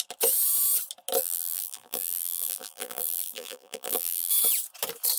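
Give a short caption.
Handheld electric screwdriver run in six short bursts, each with a whine that rises as the motor spins up, backing screws out of an e-bike battery's plastic case.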